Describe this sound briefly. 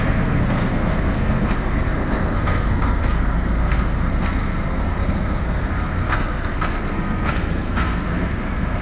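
Diesel train running past.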